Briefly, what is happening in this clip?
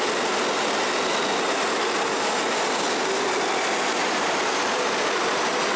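Budd-built R32 stainless steel subway train pulling into an underground station, running steadily and loudly on the rails.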